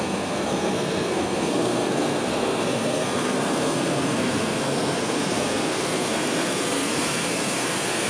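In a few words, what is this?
rocket engine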